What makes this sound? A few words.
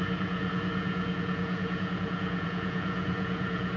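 boat engine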